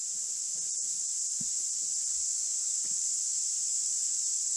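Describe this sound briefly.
Cicada chorus.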